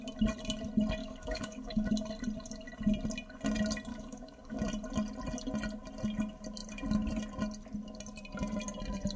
Montreal: Apt., Terrasse St. Denis - Apt. 407 334, Terrasse St. Denis
equipment used: Edirol R-09
Water going down the plughole in the bath
QC, Canada, 12 June 2008